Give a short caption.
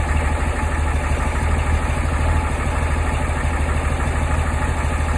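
Saurer 2DM military truck's six-cylinder diesel engine running cold just after a cold start.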